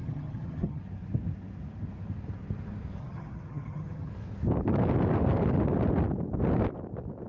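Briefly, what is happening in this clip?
A steady low rumble.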